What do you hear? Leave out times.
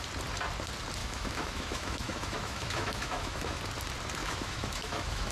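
Steady rain falling, with many close drips tapping irregularly on nearby surfaces.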